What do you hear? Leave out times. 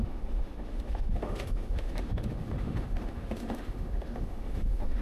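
Mountain bike riding fast down a dirt forest trail: a steady low rumble of the tyres and wind on the microphone, with frequent rattles and knocks from the bike as it runs over bumps and roots.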